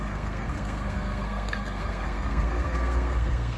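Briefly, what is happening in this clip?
Wheel loader's diesel engine running as the machine drives with a rusted car body lifted on its forks, with a steady low rumble and scattered clanks and creaks of loose sheet metal.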